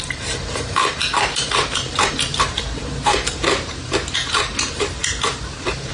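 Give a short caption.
Wooden chopsticks clicking and scraping against a porcelain bowl as rice porridge is shovelled from the bowl held at the mouth. The clicks come quickly and irregularly in clusters throughout.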